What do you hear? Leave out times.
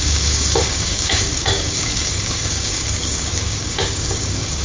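Chopped chilies, garlic and onion sizzling in hot oil in a wok, with a steady hiss. A wooden spatula scrapes and knocks against the wok now and then as they are stir-fried.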